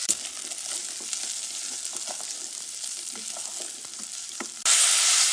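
Rice and white beans frying in olive oil and butter in a stainless steel pot, sizzling and crackling as a wooden spoon stirs them. About four and a half seconds in, water poured into the hot pot hisses loudly for about a second.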